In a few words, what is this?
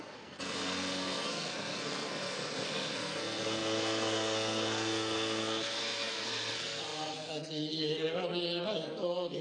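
van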